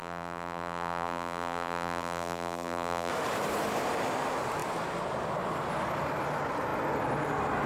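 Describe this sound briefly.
Boeing 787-8 Dreamliner's jet engines on final approach.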